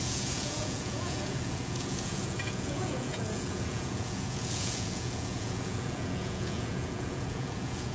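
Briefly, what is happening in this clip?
Cubes of Olive Wagyu fillet sizzling on a hot steel teppanyaki griddle.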